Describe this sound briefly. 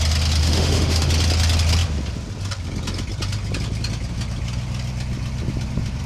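1976 Ford F600 truck engine idling with a steady low note.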